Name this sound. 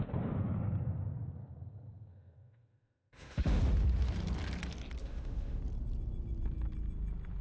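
shotgun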